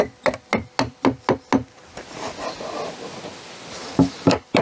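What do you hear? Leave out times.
Hammer knocking the last board of a traditional Korean woomul-maru floor panel into the grooves of its wooden frame. The sharp knocks come in runs.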